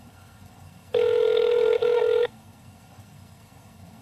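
Telephone ringback tone heard over the phone line: one steady ring about a second and a half long, starting about a second in, the signal that the called phone is ringing.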